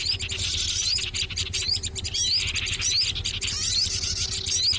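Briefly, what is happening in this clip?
Bird-lure recording of small songbirds: a dense, continuous chorus of high chirps and twitters.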